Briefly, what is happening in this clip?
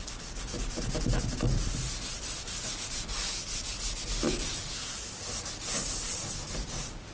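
Rag rubbing olive oil into a hardwood cutting board: a steady, hissing wipe of cloth over the oiled wood surface.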